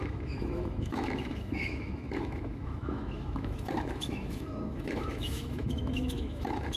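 Tennis rally on a hard court: a ball struck hard by rackets and bouncing, with a sharp pop about every second and a half. The loudest strikes come about three and a half seconds in and near the end, as the near player hits forehands.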